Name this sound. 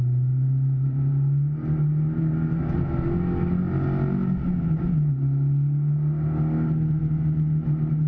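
car engine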